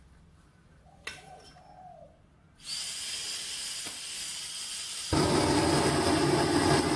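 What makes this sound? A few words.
gas torch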